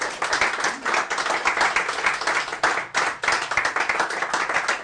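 Audience applauding: many people clapping densely and steadily at the close of a lecture.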